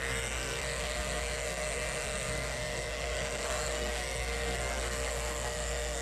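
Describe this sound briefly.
Andis electric dog-grooming clipper.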